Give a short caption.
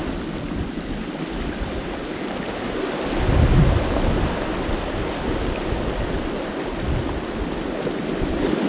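Sea surf breaking and washing over a boulder beach, swelling and easing.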